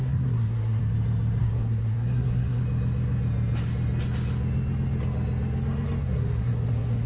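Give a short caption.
Bugatti Veyron's quad-turbo W16 engine idling steadily.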